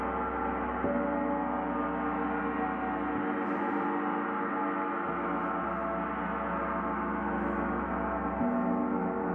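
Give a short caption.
Gong played continuously, a steady dense ringing of many overlapping tones with no separate strikes standing out.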